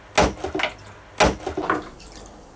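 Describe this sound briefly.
A plastic water bottle landing upright on a wooden table with a sharp knock.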